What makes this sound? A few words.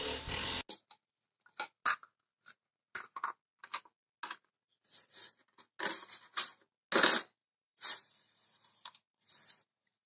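drill bits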